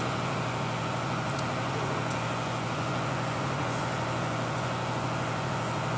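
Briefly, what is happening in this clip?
Steady low droning hum of heavy machinery running, even and unchanging.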